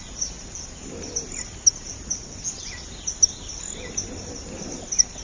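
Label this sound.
bird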